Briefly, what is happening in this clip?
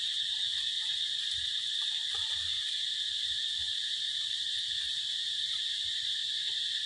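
Steady, high-pitched insect drone with a fainter lower tone beneath it, and faint scattered ticks and rustles underneath.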